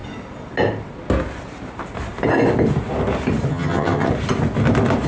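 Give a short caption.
Metal ladle and utensils clinking and knocking against an aluminium pot and glass jars while hot strawberry jam is ladled into jars: a handful of separate sharp clinks.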